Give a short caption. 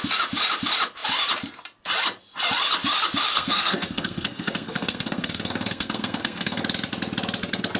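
161QMK four-stroke single-cylinder scooter engine started and running, cutting out several times and catching again, on its first start after standing a long time.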